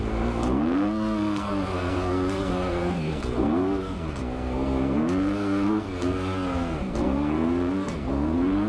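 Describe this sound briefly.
Engine of a 2019 Honda CRF250 dirt bike, a four-stroke single, being ridden hard on a climbing trail.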